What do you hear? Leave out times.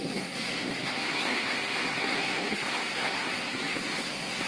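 Steady rushing of wind buffeting the microphone while moving downhill on a snowy ski slope, mixed with the hiss of snow sliding under board and skis.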